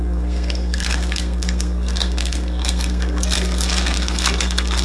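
Small clear plastic bag crinkling as it is bitten and then pulled open by hand, a run of quick crackles.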